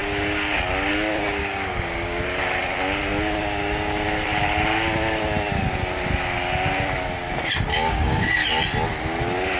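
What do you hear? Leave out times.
Airport crash tender's engine running hard to drive its water cannon.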